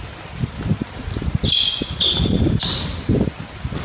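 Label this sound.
sneaker squeak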